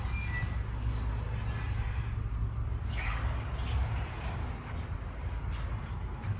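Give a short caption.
Heavy earthmoving machinery running with a steady low diesel rumble.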